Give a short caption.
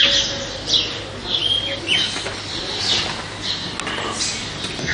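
Birds chirping and twittering.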